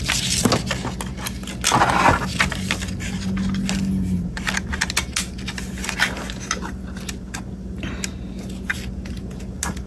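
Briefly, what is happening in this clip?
Handling noise: scattered clicks, knocks and rustles as a plastic wireless microphone receiver.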